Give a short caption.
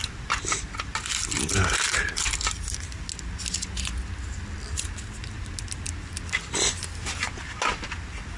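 Handling noise from small items being picked through in an old metal tin.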